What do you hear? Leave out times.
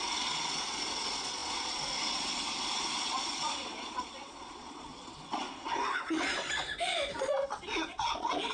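Voices and laughter from amateur video clips.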